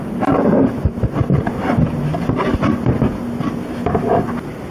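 Handling noise of a sheet of black card being picked up and moved about on a workbench: irregular rustling, scraping and light knocks, the loudest about a second in and again about three seconds in, over a faint steady hum.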